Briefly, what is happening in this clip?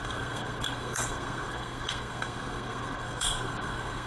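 Scattered sharp metal clicks and taps, about half a dozen, from the parts of a Carter mechanical fuel pump being handled and fitted as the pump's rod is worked into its body. A steady low hum runs underneath.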